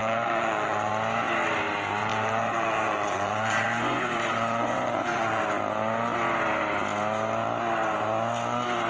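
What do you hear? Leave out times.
Kawasaki TG25 two-stroke brush cutter running hard while cutting thick weeds.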